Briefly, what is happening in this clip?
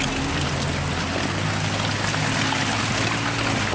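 Pickup truck engine running at low revs as a Toyota Tacoma 4x4 drives slowly past through slushy mud and snow, its pitch rising and falling a little.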